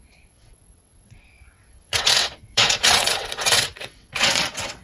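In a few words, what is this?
Lego bricks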